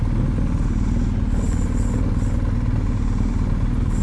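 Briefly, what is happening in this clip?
Motorcycle engine running, with a steady low rumble.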